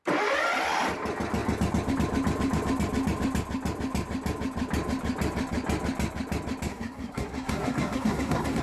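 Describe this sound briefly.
Wheel Horse Raider 10 garden tractor engine cold-started with the key.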